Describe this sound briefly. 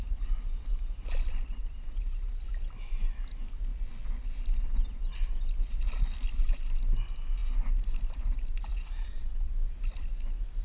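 Shallow water splashing and swishing as a person wades and grabs by hand through tangled weeds to free and land a hooked bass, with scattered small clicks and rustles.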